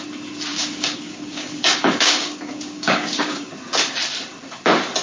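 Sneakers stepping and scuffing on a hardwood floor in irregular dance steps: a dozen or so short footfalls, louder and closer together in the second half. A faint steady hum sits underneath and stops about three and a half seconds in.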